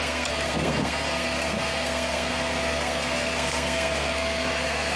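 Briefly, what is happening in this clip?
JCB 160W wheeled excavator's diesel engine running under load, with uneven rumbling and knocking as the screening bucket is worked through the soil.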